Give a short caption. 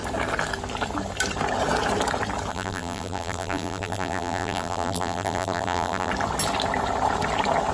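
Broth boiling hard in an open aluminium pressure cooker: steady bubbling with many small pops.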